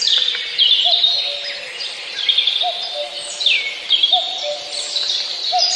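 Birds chirping: quick descending calls repeating over and over, with a lower short call coming back about every second and a half.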